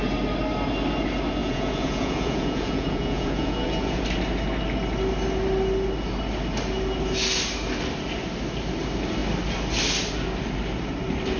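Freight train of covered wagons rolling past behind a Class 66 diesel locomotive, a steady rumble and rattle of wheels on track. Short wheel squeals come three times, and two brief hissy bursts come near the middle.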